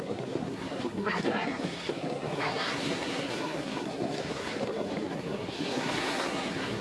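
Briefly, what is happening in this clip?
Wind buffeting the microphone over small sea waves washing ashore.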